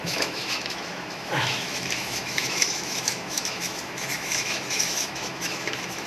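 Small metal parts of a hydraulic final drive motor being handled: scattered light clicks and a slightly louder knock about one and a half seconds in, over a steady low hum.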